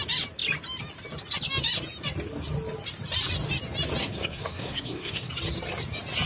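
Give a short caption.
A colony of zebra finches calling: many short, high chirps overlapping throughout, with wing flutters as birds flit between perches.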